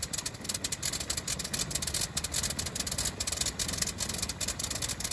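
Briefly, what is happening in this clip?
Freshly overhauled 120 hp Le Rhône nine-cylinder rotary engine of a Fokker Dr.I triplane running with its wooden propeller turning, a rapid, uneven beat of firing pulses.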